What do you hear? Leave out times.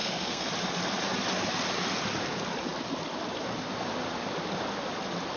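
Shallow river flowing steadily over rock shelves and stones, an even rushing and babbling of water.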